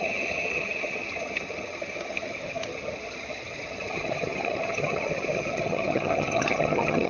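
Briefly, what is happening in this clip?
Underwater sound of a scuba diver breathing through a regulator.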